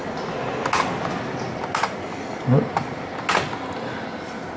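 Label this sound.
computer mouse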